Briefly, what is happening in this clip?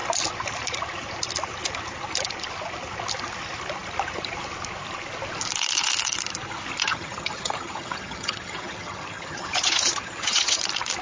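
Close, wet handling sounds of fingers working through the soft flesh of a large pearl mussel.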